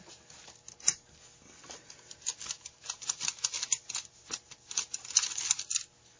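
Light, irregular metallic clicks and taps of a screwdriver working the jets in a Carter AFB carburetor's metal body, growing quicker and denser in the second half.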